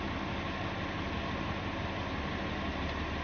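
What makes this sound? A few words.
loader engine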